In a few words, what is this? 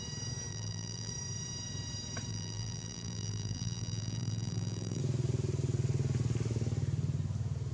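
vehicle engine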